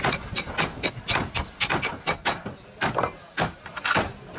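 Sharp, irregular taps and knocks, about four a second at first and then thinning out to a few spaced knocks, as of work on wood and bolts.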